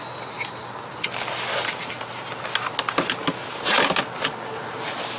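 Scattered clicks and light knocks from hands working at an open car glovebox, with a louder clatter about four seconds in as the glovebox lid is shut.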